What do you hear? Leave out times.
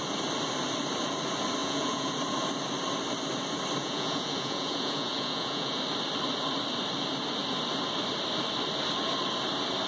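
Teknoway T100 direct warping machine running, its warp beam spinning as it winds yarn: a steady whirring hiss with a faint high whine.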